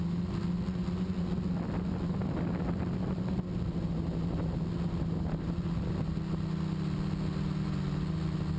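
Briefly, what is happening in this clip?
Quadcopter's electric motors and propellers buzzing steadily in flight, recorded from the camera mounted on the craft; the pitch shifts a little now and then as the motors change speed.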